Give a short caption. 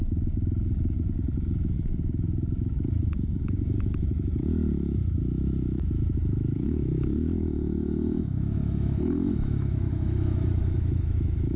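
Dirt bike's single-cylinder engine running at low trail speed, with scattered knocks and clatter as the bike rides over stones and roots.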